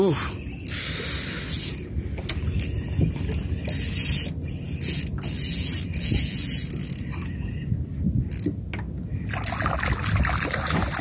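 Fishing reel being wound in stop-start spells, its gears giving a hissing whirr, with a few sharp clicks in between.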